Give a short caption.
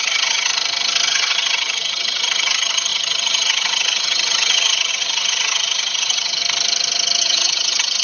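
A milling machine runs with a steady whine.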